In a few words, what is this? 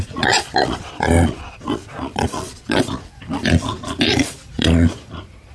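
warthog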